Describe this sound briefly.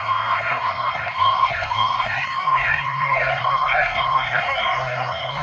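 Several emergency sirens from a fire truck and police cars sounding at once.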